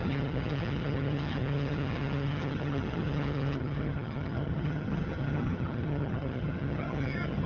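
Wind buffeting the microphone over water rushing and splashing along the hull of a keelboat sailing hard through choppy sea. The rushing dips briefly about halfway through.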